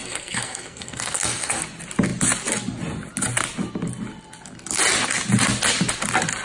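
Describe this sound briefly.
Plastic shrink-wrap crinkling and crackling on and off as it is peeled from a large plastic toy egg.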